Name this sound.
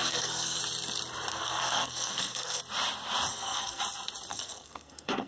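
pouring sand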